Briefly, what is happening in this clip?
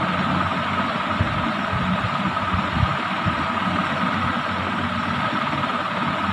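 Steady mechanical hum and hiss with a thin high whine, unchanging.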